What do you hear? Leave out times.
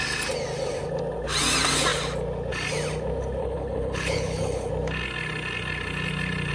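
Huina 1592 RC excavator's electric motors and gears whirring in short stop-start runs as the boom, arm and bucket move through a dig. It has several louder, higher bursts of whine.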